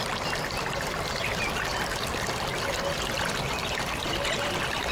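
Steady trickle of running water in a narrow rock gorge, dotted with many small drips and splashes.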